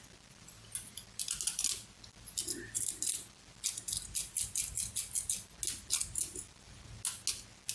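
3D-printed plastic gears and wheels of a mechanical counter being handled and fitted together by hand: faint, quick clicks and scrapes of plastic on plastic, some in rapid runs.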